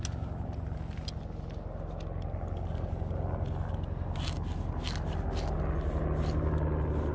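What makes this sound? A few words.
ice axe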